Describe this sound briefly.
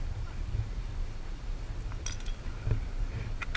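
Scattered knocks and clinks of firefighting gear being handled, a hose and a portable ground monitor, over a low continuous rumble.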